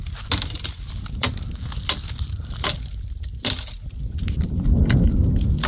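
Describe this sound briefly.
A small axe chopping at tree branches.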